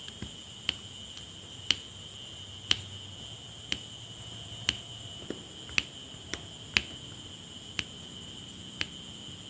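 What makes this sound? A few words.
diamond painting pen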